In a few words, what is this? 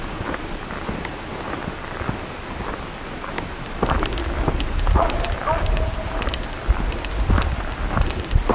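footsteps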